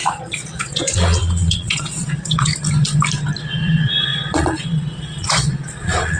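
Tomatoes being washed by hand in a steel bowl of water: irregular splashing and dripping, with short sharp splashes.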